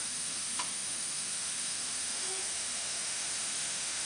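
Steady hiss of steam bleeding through a triple-expansion steam engine and out of its open cylinder drain cocks, with the regulator cracked open to warm the engine through. A single sharp metallic click about half a second in.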